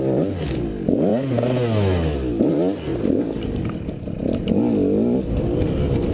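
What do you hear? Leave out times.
Dirt bike engine revving up and down again and again as the throttle is opened and closed.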